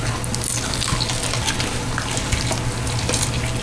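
People biting and chewing hot-sauced chicken wings: faint, scattered wet mouth clicks.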